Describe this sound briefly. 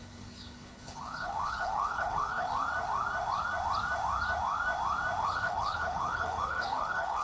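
An escort vehicle's siren in yelp mode.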